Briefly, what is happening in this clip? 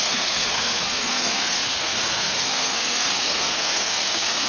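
Waterfall cascading over rocks into a shallow pool: a steady, even rush of water.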